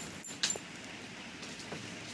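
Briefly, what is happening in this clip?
Kittens tussling and scampering on a concrete floor: scuffs and a few knocks.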